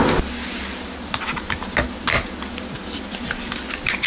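Small plastic clicks and taps from hands handling a GoPro Hero5 Black camera, working its latch or door, scattered irregularly over a few seconds.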